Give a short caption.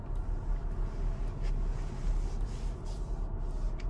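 Volkswagen car rolling slowly, heard from inside the cabin: a steady low rumble of engine and tyres.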